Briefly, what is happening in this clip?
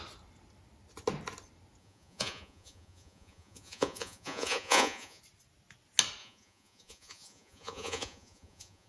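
Metal tongs scraping and tapping on a steel rolled-ice-cream cold plate while lifting ice cream rolls into a paper cup.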